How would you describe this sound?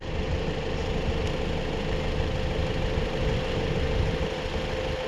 Sound effects > Other mechanisms, engines, machines
clip auto (19)
Description (Car) "Car Idling: whirring fans, moving pistons, steady but faint exhaust hum. Close-range audio captured from multiple perspectives (front, back, sides) to ensure clarity. Recorded with a OnePlus Nord 3 in a residential driveway in Klaukkala. The car recorded was a Toyota Avensis 2010."